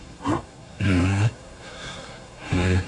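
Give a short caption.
Two men's low, wordless zombie grunts and groans traded back and forth, an attempt at conversation.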